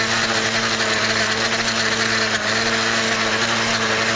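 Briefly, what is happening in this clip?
Blade edger (a trimmer fitted with an edging blade) running steadily while cutting the grass edge along a curb and sidewalk, a constant machine drone over a broad hiss with no letup.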